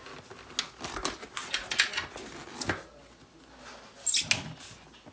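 Scattered small clicks, taps and rubbing from hands working at a fat bike wheel's rim to get the inner tube's valve stem out, with a brief brighter scrape about four seconds in.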